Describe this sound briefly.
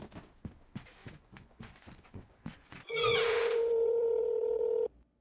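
Telephone ringback tone heard through a phone earpiece.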